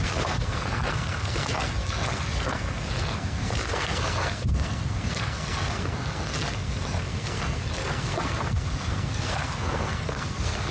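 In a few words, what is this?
waves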